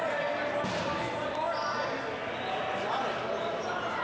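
Dodgeballs bouncing and smacking on a hardwood gym floor, a few sharp impacts, with players' voices calling out throughout.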